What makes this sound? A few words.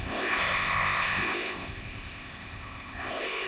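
jet boat engine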